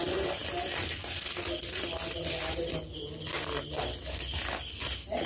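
Plastic bubble-wrap package crinkling and crackling in the hands as it is turned over and picked open, in irregular bursts.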